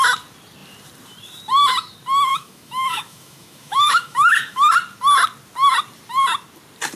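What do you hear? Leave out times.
Baby macaque crying.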